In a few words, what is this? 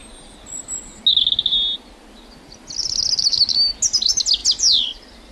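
songbird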